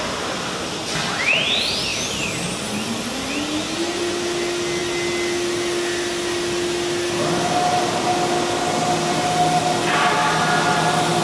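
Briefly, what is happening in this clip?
CNC router carving a wooden board: a steady machine whine over hiss.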